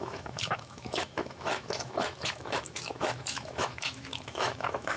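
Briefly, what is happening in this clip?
Close-miked eating by hand: fingers working rice and curry on the plate.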